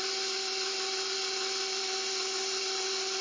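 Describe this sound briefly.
KitchenAid Deluxe Edition stand mixer running with its dough hook turning through flour, the motor giving a steady whine.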